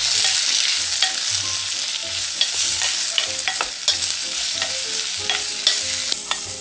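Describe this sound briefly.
Spareribs, shiitake and carrot sizzling in sesame oil in a clay donabe rice pot while being stirred, with frequent sharp clacks of the spatula against the pot.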